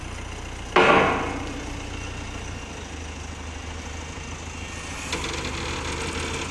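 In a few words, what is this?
telehandler engine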